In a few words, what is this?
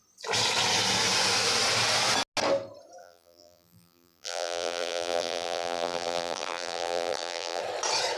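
caramel sizzling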